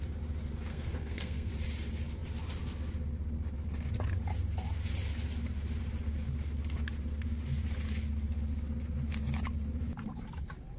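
Knife scraping scales off a small whole fish in repeated rasping strokes with light ticks, over a steady low hum that stops near the end.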